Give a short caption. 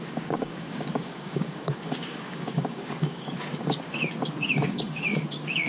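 Footsteps on grass and dirt: a string of irregular soft knocks.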